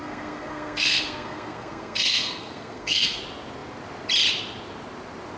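White-cheeked starling giving four short, harsh, rasping calls about a second apart.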